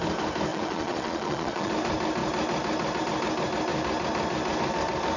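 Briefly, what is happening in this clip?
CNY E960 computerized embroidery machine stitching out a design, its needle mechanism running in a rapid, even rhythm.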